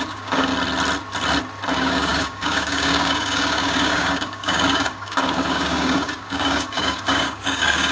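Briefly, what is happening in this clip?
Wood lathe running with a steady motor hum while a hand-held chisel scrapes and cuts into the spinning wooden blank. The cutting noise breaks off and resumes in short, uneven strokes as the tool is worked against the wood.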